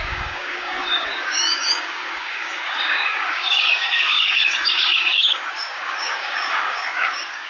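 European goldfinches calling: scattered short high chirps, with a burst of rapid twittering from about three and a half to five and a half seconds in, the loudest part. A steady background hiss runs underneath.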